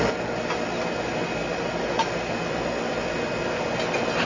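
Steady fan-like background noise with a few light clicks and taps from tools being handled and set down.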